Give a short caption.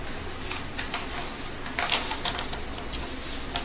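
Clear plastic protective sheet on a diamond painting canvas rustling and crackling as it is handled and smoothed back down, in short irregular crinkles and light clicks.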